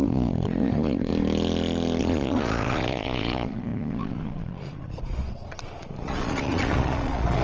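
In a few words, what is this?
motorcycle engine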